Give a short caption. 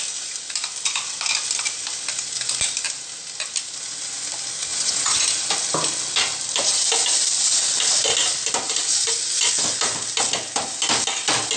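Onion, tomato and freshly added green masala paste sizzling in oil in a stainless steel pot, with a steel slotted spoon scraping and clicking against the pan as it is stirred.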